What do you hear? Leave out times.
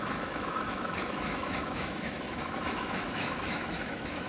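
Freight train tank wagons rolling past at speed.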